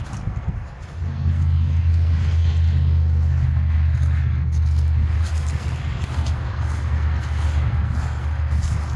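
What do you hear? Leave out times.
Outdoor background noise with distant road traffic.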